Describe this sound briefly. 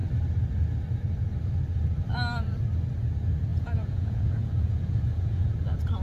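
Car heater blower and idling engine running steadily, heard inside the closed cabin of a parked car as a constant low rumble.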